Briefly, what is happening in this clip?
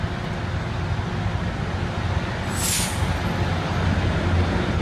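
Class 156 diesel multiple unit approaching a level crossing, its diesel engine running with a steady low hum that grows louder as it nears.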